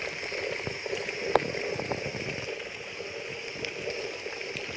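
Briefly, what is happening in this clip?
Steady rain falling on leaves and brush, with scattered sharper drips.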